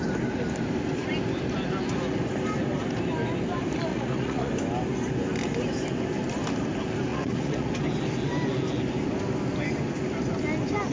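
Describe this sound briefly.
Steady cabin noise of a jet airliner in cruise heard from a window seat beside the wing-mounted turbofan engine, an even rush with a low steady hum.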